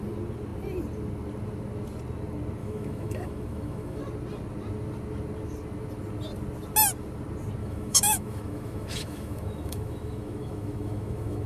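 Steady low hum, broken by three short, high-pitched dog barks: one about six and a half seconds in and two in quick succession a second later.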